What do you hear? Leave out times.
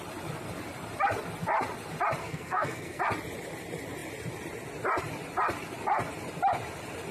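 Long-coat German Shepherd barking in quick runs.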